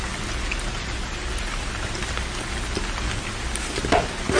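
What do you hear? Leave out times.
Steady rain.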